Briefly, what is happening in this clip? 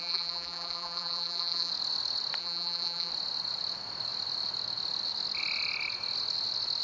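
Night insect chorus: a steady high-pitched trill.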